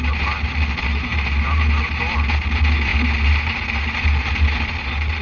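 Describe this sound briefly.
Motorcycle riding noise at street speed: a steady low rumble of wind on the microphone with the engine running underneath.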